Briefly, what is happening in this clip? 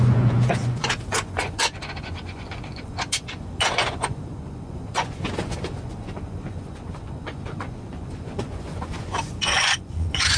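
Hand work on a combination bandsaw's steel vise.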